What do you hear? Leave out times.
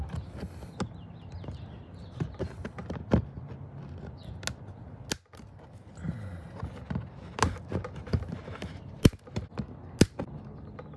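Hand snippers clipping off the protruding ends of wire plastic-welding staples set in a trim panel.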